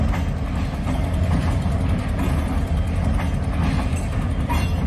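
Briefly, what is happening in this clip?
Canadian Pacific freight train passing close by.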